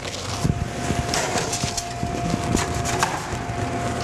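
Fish sizzling and crackling under a hot oven broiler, with quick irregular pops over a steady hiss. A thin steady tone is held underneath.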